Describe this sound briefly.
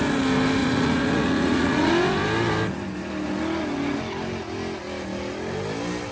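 Supercharged Coyote V8 drag car running at the strip.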